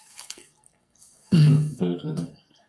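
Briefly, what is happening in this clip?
A person eating a breadcrumb-coated fried chicken drumstick: irregular crunching bites, chewing and wet mouth clicks.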